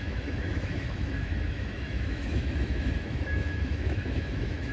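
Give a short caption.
Freight train of tank cars rolling past: a steady low rumble of steel wheels on rail with clickety-clack over the rail joints.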